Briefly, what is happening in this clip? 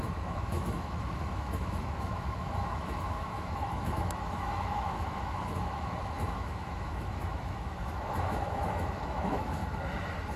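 Electric express train running along the line, heard from inside the front car: a steady rumble of wheels on rails. A mid-pitched hum swells and fades a few times.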